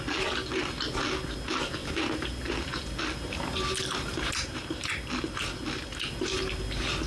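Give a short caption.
Close-miked eating: chewing.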